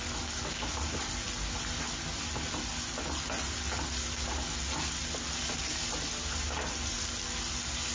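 Sliced onions and curry leaves sizzling steadily in hot oil in a pan, with a spatula stirring and scraping now and then.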